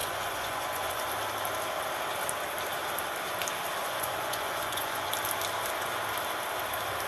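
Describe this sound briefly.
Steady gentle rain, an even hiss scattered with small drop ticks.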